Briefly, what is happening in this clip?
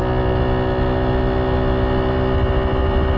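A Honda C70's small four-stroke single-cylinder engine running through a banana-style aftermarket exhaust, heard from the rider's seat while cruising.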